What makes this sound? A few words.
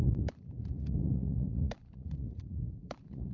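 shotgun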